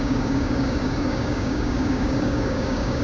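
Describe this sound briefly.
MacNeil car wash blower dryers running.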